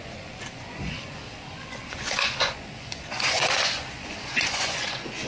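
A hand mixing raw chicken pieces into masala paste with sliced onion and tomato: a few short, crackly bursts of wet handling noise, the loudest around two and a half and three and a half seconds in.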